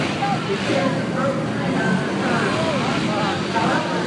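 Four-stroke dirt bike engines racing, their pitch rising and falling as the riders throttle on and off around the track, over crowd chatter.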